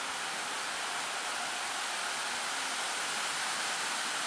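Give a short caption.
Heavy rain falling, a steady even hiss that grows slightly louder.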